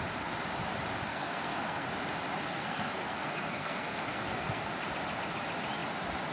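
Steady rushing of a rain-swollen, rocky river running over shallow rapids.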